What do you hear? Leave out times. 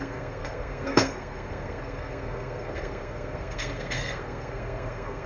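Metal kitchen utensils clinking.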